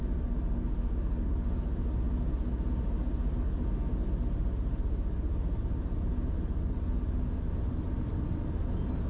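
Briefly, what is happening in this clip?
Car driving on a highway: a steady low rumble of road and engine noise.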